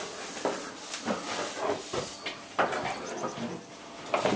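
Footsteps and handling knocks on bare wooden floorboards, irregular and uneven, over a steady hiss.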